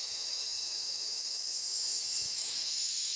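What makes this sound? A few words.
hiss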